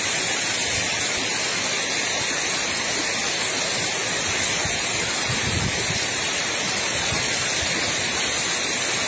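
River water rushing over rocks in shallow rapids, a steady, unbroken rush, with a few brief low bumps about five seconds in.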